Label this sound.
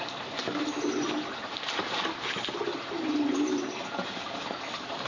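pigeon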